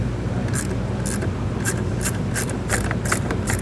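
Hand ratchet with a 10 mm socket clicking in short bursts as it loosens the nut on a truck's battery terminal post. The clicks start about a second in and come irregularly, two or three bursts a second.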